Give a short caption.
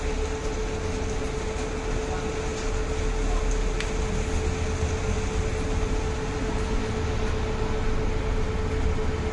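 Interior ride noise of a moving tram.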